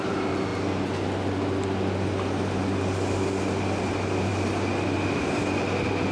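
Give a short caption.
JR Yamanote Line E235-series electric commuter train pulling out and gathering speed.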